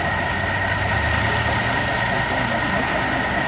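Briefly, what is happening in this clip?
Light aircraft engines running at an airfield, a steady hum with a steady high tone, with faint voices in the background.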